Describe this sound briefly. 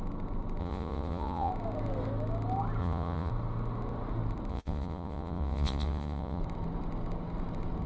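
Ambulance siren wailing in slow rising and falling sweeps, together with an alternating two-note tone.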